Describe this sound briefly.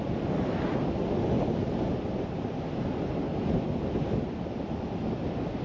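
Steady low rushing road and wind noise of a car driving, with a few brief faint hisses.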